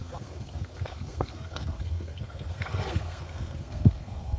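Shallow muddy water sloshing and trickling as hands grope through the mud along a canal bank, with small splashes and one sharper knock a little after four seconds in.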